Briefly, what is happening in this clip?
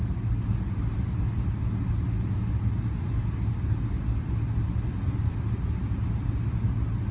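Steady low hum of a Boeing 777's jet engines at taxi idle, heard inside the passenger cabin together with the hiss of the cabin air, while the airliner taxis slowly after landing.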